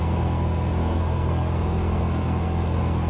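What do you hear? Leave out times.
SYM ATV engine running steadily while riding on a paved road, its pitch shifting slightly with the throttle a few times.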